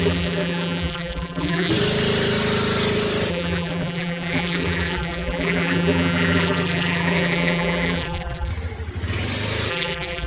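A petrol motor scooter's small engine running as it is ridden off, its pitch rising and falling several times as the throttle is opened and eased.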